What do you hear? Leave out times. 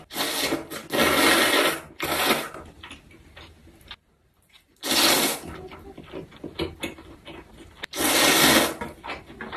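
A person slurping spicy Baehongdong bibim noodles off chopsticks.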